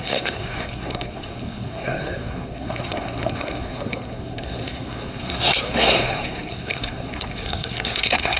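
Water sloshing and splashing as a hooked channel catfish is drawn into a landing net at the bank, with a few sharp clicks in the second half, the loudest about five and a half and eight seconds in.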